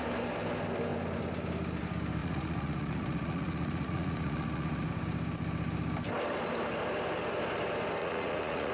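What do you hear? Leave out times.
John Deere LA145 riding mower's Briggs & Stratton twin engine running with the blades engaged, the deck making a loud noise from worn deck spindle bearings. The engine speed is changed several times.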